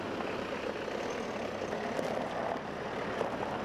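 Van engines running steadily under a low hum as the vans move off over a gravel track, with tyre noise on the loose gravel.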